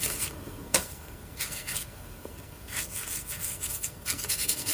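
A watercolour paintbrush stroking back and forth over gesso-coated paper in short rubbing bursts, with one sharp tick about half a second in.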